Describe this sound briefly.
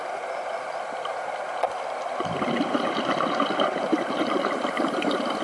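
A scuba diver breathing through a regulator underwater, three slow breaths: each exhale is a bubbling rush and each inhale a high hiss from the regulator. There are a few sharp clicks.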